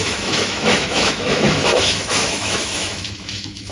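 Dry feed grain being scooped and poured into a bucket, an irregular rustling hiss.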